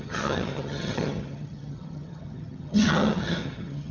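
A man breathing hard from exertion during a kettlebell workout. There is a noisy exhale about half a second in, then a louder exhale with a short grunt about three seconds in, with the effort of getting the kettlebell overhead.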